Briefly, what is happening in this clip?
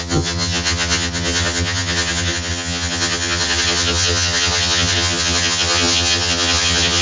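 Saw blade of a Nextorch MT20 multi-tool cutting through a dead branch.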